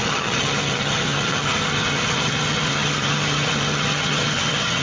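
Black+Decker electric jigsaw running at a steady pitch as its blade cuts through a wooden board. It stops near the end.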